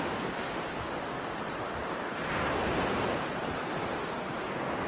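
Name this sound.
ocean waves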